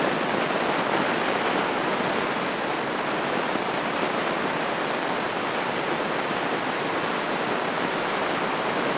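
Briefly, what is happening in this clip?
Steady, even rushing noise in a light airplane's cockpit, typical of the engine running while the plane sits on the ramp, with no distinct engine note.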